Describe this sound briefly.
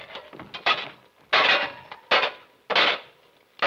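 Swords clashing in a duel.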